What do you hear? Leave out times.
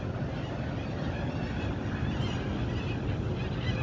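Water birds calling over and over in short calls, over a steady low background rumble.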